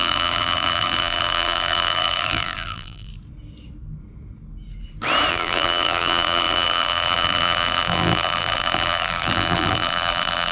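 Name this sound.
electric knife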